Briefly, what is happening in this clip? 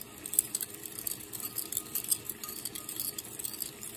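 Plastic spoon stirring fish sauce and sugar in a ceramic bowl, with many light clicks and taps of the spoon against the bowl as the sugar is dissolved.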